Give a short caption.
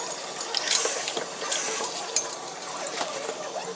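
Steam iron sliding over cloth on a padded ironing board, with the garment rustling as it is handled and a few sharp clicks and knocks as the iron is set down and picked up. A steady low hum runs underneath.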